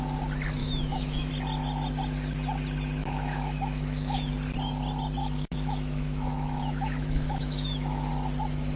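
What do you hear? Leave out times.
Bush soundscape at dawn.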